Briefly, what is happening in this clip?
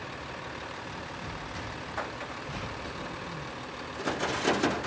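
Automated side-loader garbage truck on a Crane Carrier (CCC) chassis running steadily while it works the curb, with several short hisses and clanks.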